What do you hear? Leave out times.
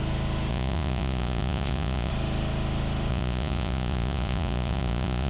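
Steady machine hum from a Festo robot assembly station with a Mitsubishi RV-2AJ arm running its program, with a few short sharp clicks scattered through.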